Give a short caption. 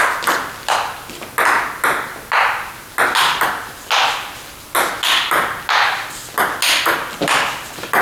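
Table tennis rallies.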